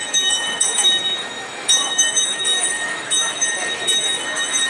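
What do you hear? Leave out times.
Squeaking shopping-cart wheel: a high-pitched squeal with overtones that starts and stops several times as the cart rolls, over the background hubbub of a busy supermarket.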